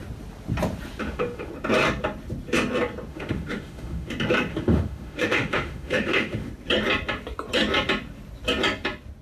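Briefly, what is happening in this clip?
Irregular clinks, knocks and rubbing of tools and fittings at the base of a toilet as it is being installed.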